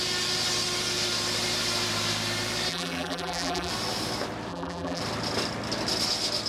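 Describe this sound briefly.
Antique belt-driven circular sawmill sawing a log into a 4/4 board.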